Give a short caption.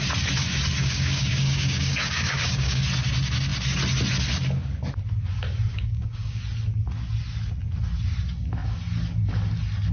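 A scrub sponge is rubbed hard back and forth over a soapy, textured shower wall, making a dense scratchy scrubbing sound.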